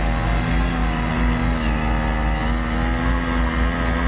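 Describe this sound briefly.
Small outboard motor on a folding fishing boat running steadily under way, its pitch wavering slightly.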